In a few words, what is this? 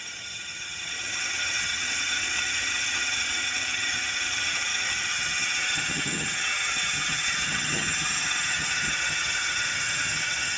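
steam whistle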